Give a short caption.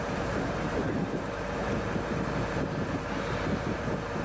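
A truck-mounted engine running steadily with a constant hum.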